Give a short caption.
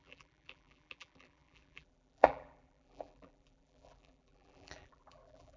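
Knife cutting cooked chicken breast into small pieces: a run of light taps and clicks.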